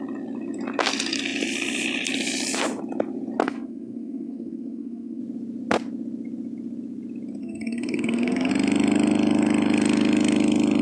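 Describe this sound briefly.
Distant engine and propeller of a homebuilt Hummel Ultracruiser light plane running at low power, with a few sharp clicks.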